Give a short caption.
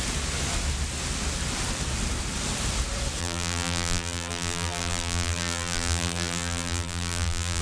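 Large fuel fire on a live-fire industrial training prop burning steadily with a loud, even rush, mixed with the spray of firefighting hose streams, with a deep rumble underneath.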